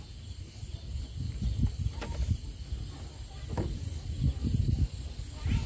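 Water sloshing and knocking in a plastic jar as pesticide powder is mixed and handled, in a run of irregular low thuds that grow busier toward the end. A steady high hiss of night insects underneath.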